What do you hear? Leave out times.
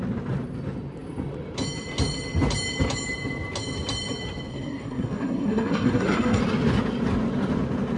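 San Francisco tram car running along its track: a steady rumble with rattles and clicks.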